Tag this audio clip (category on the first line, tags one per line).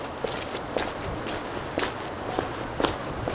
Soundscapes > Urban
footsteps
sidewalk
walking